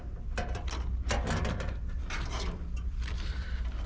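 Gloved hands working a freezestat's thin copper capillary tube along a fan coil unit's coil: scattered clicks, scrapes and rustles over a steady low hum.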